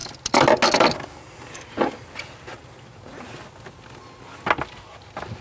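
Hands working a filter canister loose on an outboard engine: a short burst of sharp knocks and rattles about half a second in, then a few faint clicks.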